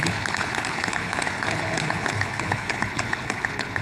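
Audience applauding: a fairly light round of clapping in which single claps stand out.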